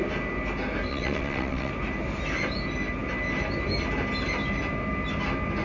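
Class 334 electric multiple unit's traction motors whining at two steady pitches while cruising at constant speed. Under the whine is the steady rumble of wheels on rail, heard from inside the passenger saloon. A single brief knock comes right at the start.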